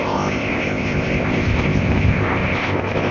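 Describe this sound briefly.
Steady rush of wind on the microphone with engine and road noise from a motorcycle riding at speed on a highway.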